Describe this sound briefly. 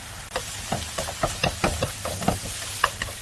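Sliced green onion and minced garlic frying in oil in a nonstick frying pan.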